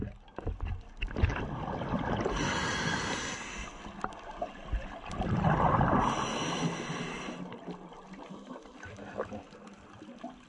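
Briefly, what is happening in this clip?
Scuba diver breathing through a regulator underwater.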